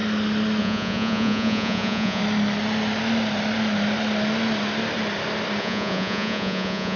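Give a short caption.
A turbocharged diesel Pro Stock pulling tractor runs at full throttle while hauling the weight-transfer sled down the track.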